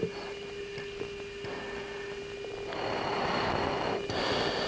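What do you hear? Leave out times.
Cockpit audio of a military jet between radio calls.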